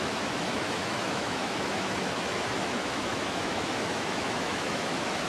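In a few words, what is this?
waterfall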